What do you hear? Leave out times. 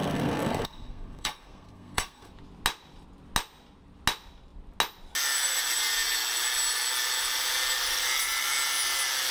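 A charcoal forge fire rushing with a steady low hum.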